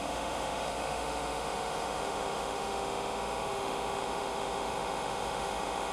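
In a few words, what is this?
air inflator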